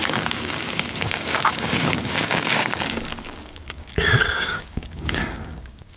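A gloved hand picks up a piece of sauce-coated fried chicken, making dense crinkling and crackling for about four seconds. Then comes a short sniff about halfway through and a fainter one soon after as the chicken is smelled, and it goes nearly quiet near the end.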